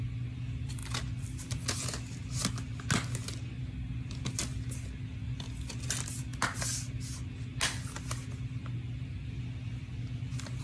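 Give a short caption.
A plastic DVD case handled and turned over in the hands: rustling with a series of sharp clicks and taps.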